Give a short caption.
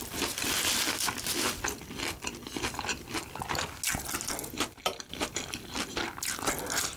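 Close-miked eating of fried Korean snacks and tteokbokki.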